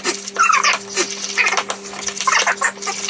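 A utensil stirring and scraping in a pan, making irregular squeaky scrapes about once or twice a second over a steady low electrical hum.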